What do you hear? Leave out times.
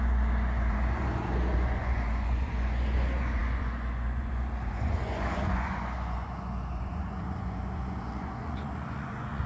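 Road traffic passing by one vehicle after another.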